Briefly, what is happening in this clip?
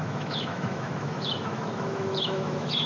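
Small birds chirping in quick bursts of high, falling notes, several times over a steady low background rumble.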